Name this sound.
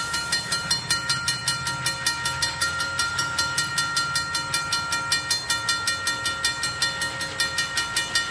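steam locomotive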